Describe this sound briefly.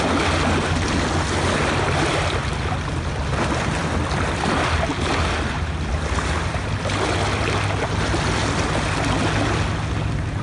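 Small waves lapping and washing at the water's edge, swelling in uneven surges.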